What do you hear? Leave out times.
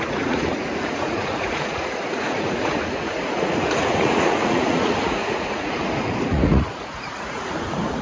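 Small surf breaking and washing up a sandy beach at the water's edge, the hiss of each wave swelling and fading.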